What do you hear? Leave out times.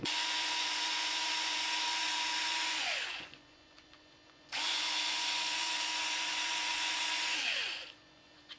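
A few handling clicks.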